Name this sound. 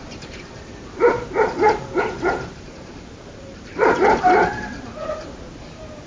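dog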